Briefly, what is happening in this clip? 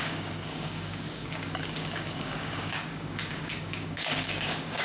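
Crinkling of a small plastic parts bag and clicking of a thin clear plastic blister tray as small model parts are handled.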